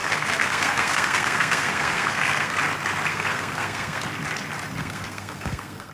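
A congregation applauding: many hands clapping together, fullest in the first couple of seconds and then slowly thinning, over a low steady hum. A short dull thump comes near the end.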